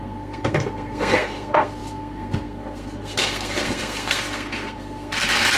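A baking tray set down with a few knocks and one sharp clack, then a sheet of parchment paper rustling as it is spread over the baked pastry and pressed down by hand.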